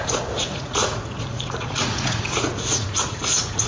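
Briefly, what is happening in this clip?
A person biting and chewing cooked octopus tentacles close to the microphone: many short, wet, sharp mouth clicks and smacks, scattered irregularly, over a low steady hum.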